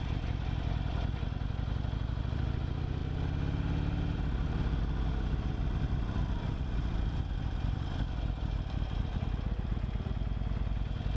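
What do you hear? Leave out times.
Harley-Davidson Sportster XL883C's 883 cc V-twin running on the road through standard pipes, under heavy wind rush on the microphone.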